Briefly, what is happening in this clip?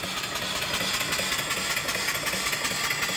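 Steam hissing from the open blowdown valves under the cylinder of a running 3-inch-bore, 4-inch-stroke mill steam engine.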